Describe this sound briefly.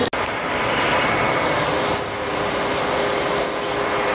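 A Prague tram heard from inside while riding, its motors and steel wheels on the rails running steadily.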